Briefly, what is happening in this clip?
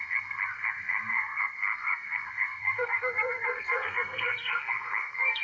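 Dense chorus of frogs croaking, many pulsing calls overlapping into a steady rhythmic din.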